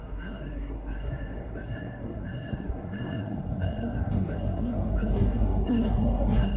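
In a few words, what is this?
freight train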